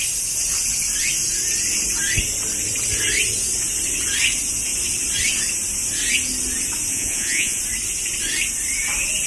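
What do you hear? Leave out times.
Cicadas' steady high-pitched summer drone.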